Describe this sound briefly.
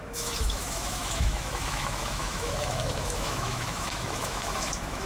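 Pork chop pieces going into hot oil in a stainless steel wok and frying.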